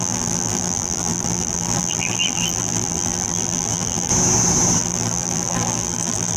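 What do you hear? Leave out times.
Insects trilling steadily in one high, unbroken note over a low steady hum.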